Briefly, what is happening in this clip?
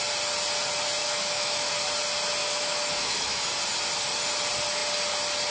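Bissell SpotClean Pro spray-extraction cleaner's 750 W suction motor running steadily, a rushing suction through the hose and upholstery tool as it is drawn over fabric, with a faint steady tone underneath.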